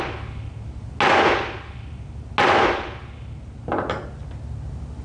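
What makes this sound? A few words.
mallet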